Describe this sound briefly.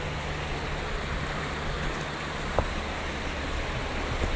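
Mountain river rushing over rocks in shallow rapids, a steady even hiss.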